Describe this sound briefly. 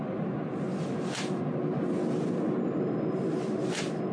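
Steady low background noise with two sharp clicks.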